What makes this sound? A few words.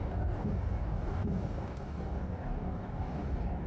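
truck suspension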